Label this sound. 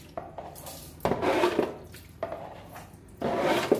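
water splashing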